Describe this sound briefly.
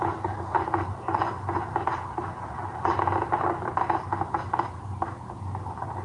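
Fireworks crackling and popping in irregular clusters, heard thin and muffled through a TV speaker and picked up in the room, over a steady low hum.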